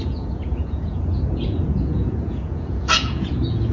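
Tarot cards being handled, with a brief swish about three seconds in as a card is slid off the deck. Under it runs a steady low room rumble with faint high chirps in the background.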